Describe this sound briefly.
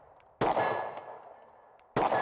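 Glock 19 Gen 5 9 mm pistol fired slowly with tracer rounds.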